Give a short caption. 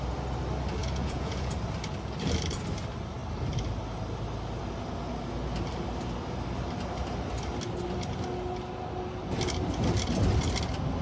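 Truck engine and road noise heard from the cab while cruising on a highway: a steady low rumble with a few brief knocks.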